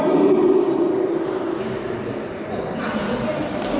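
Men's voices shouting and calling out, echoing in a large sports hall, loudest in the first two seconds.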